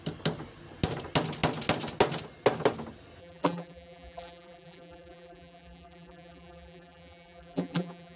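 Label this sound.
hammer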